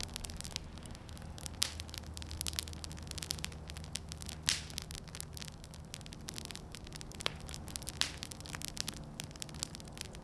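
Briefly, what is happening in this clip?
Fire burning, with frequent sharp crackles and pops over a faint low hum.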